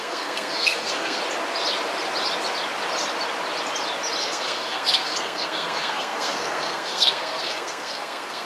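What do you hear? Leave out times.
Small birds chirping in short, repeated calls over a steady outdoor background noise.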